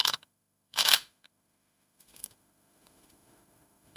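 A single 12-gauge shotgun shot about a second in, sharp and brief.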